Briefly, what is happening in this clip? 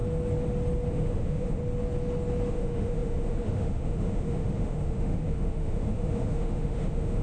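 Fully loaded Chinese-made truck driving at a steady cruise, heard from the cab: a constant low engine and road rumble with a steady whine over it.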